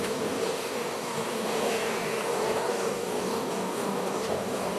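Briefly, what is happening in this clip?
Honeybees buzzing around an open hive, a steady hum.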